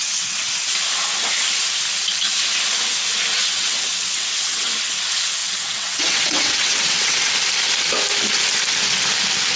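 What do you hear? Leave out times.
Pieces of carp frying in oil and turmeric gravy in a metal wok, sizzling steadily, with a steel spatula scraping and clicking against the pan as the fish is stirred.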